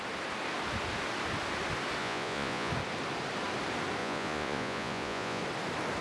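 Ocean surf breaking on the beach: a steady rushing hiss, with a few short low thumps in the first half.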